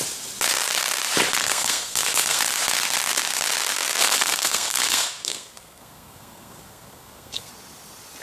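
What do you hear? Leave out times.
Low-noise F2 ground firework spraying sparks.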